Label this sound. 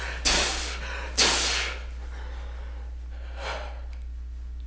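breathing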